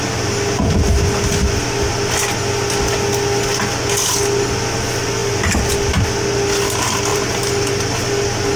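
Hands rummaging in a plastic parts box: small parts and the box clatter, with bunches of clicks and knocks about half a second in and again about five and a half seconds in. A steady background hum runs underneath.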